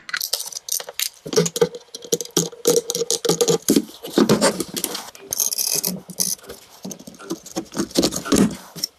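Hands fitting bolts, washers and nuts through plywood spacers onto a steel chainsaw bar: a run of light metallic clicks, taps and rattles with wooden knocks, uneven and irregular.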